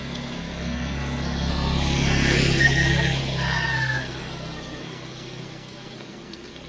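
A motorbike passing close by on the road, its engine growing louder to about two and a half seconds in and then fading away. Near the loudest point there is a short, falling high tone.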